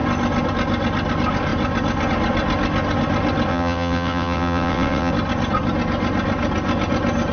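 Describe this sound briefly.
The engine of a 1950s Schield Bantam C35 dragline crane running steadily at an even speed while the crane works its dragline bucket.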